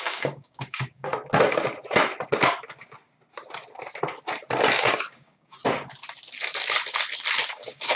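A cardboard trading-card box and its foil pack wrapper being torn open and crinkled by hand, in irregular bursts of tearing and rustling.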